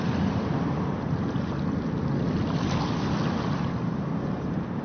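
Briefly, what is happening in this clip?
Choppy sea water splashing and washing, with wind on the microphone, over a steady low rumble.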